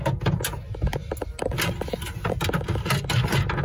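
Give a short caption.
Plastic parts of a capsule toy vending machine being forced together by hand as its coin mechanism is pushed into a tight slot in the base: irregular clicks, knocks and scrapes over a low rumble of close handling noise.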